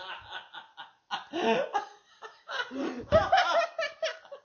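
A teenage boy laughing hard in several breathy fits, loudest about three seconds in.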